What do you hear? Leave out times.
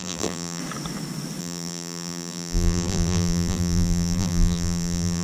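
A few sharp clicks from handling a baitcasting reel.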